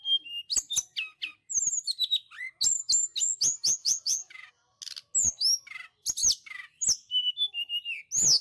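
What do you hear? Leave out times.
Hill blue flycatcher (tledekan gunung) singing: phrase after phrase of high, quick whistled notes sliding up and down, with short pauses between them.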